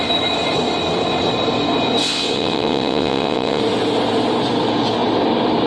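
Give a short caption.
Indian Railways EMD WDP4D diesel locomotive, with its two-stroke EMD 710 engine, passing close by.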